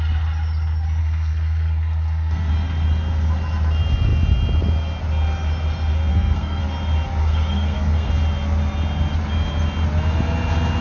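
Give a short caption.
Small Komatsu bulldozer's diesel engine running steadily as it pushes soil.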